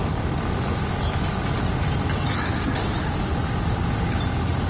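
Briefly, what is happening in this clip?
A steady low mechanical rumble, like a running engine, with a faint steady hum and a few faint clicks over it.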